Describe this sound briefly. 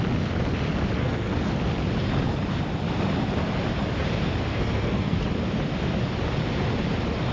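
Steady rush of wind buffeting a helmet-mounted camera's microphone on a moving motorbike, with engine and road noise underneath.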